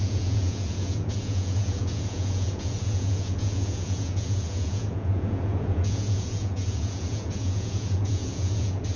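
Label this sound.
spray gun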